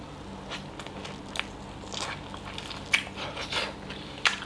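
A person chewing a mouthful of pork curry and rice close to the microphone: wet mouth smacks and crunches, with a few sharp clicks about one and a half seconds apart, over a steady low hum.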